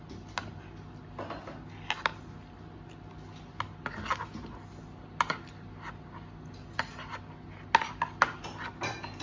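Metal spoon clicking and scraping against a toddler's divided plate as a child scoops up food: about ten irregular taps and short scrapes, the loudest about eight seconds in, over a faint steady hum.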